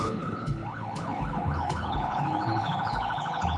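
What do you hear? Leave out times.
Fire truck siren.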